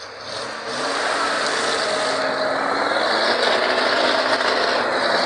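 GAZ-66 truck's engine working under load as the truck crawls through a muddy ditch. It rises in pitch and loudness about half a second in, holds high, and eases off at the end.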